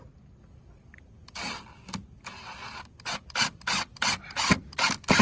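Milwaukee FUEL cordless impact driver driving a wood screw into a board, with a high motor whine over the hammering. Two runs of about half a second come first, then a string of short bursts, about three a second.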